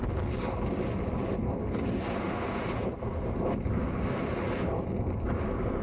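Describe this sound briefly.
Wind rushing over a skydiver's helmet-camera microphone.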